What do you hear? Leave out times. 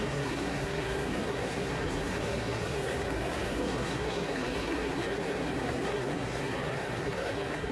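Mixed freight train's cars rolling past close by.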